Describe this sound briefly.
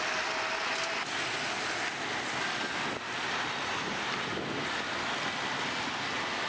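Steady street traffic noise from motorbikes and cars running along a busy city road.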